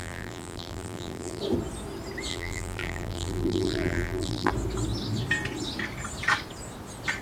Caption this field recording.
Morning in the allotment garden, Recorded with Olympus L11